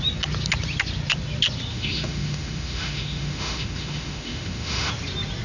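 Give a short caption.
Outdoor ambience with scattered faint bird chirps over a low steady rumble.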